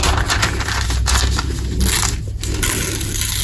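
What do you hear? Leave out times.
Paper being torn by hand: sheets of old printed book pages ripped into strips, a long stretch of scratchy ripping.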